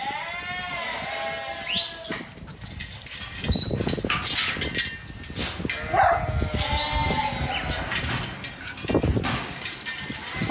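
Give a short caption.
Sheep bleating repeatedly.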